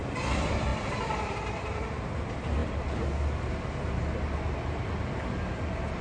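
Fire truck's diesel engine running as the truck pulls away down the street, a steady low rumble, with a brief hiss about half a second in.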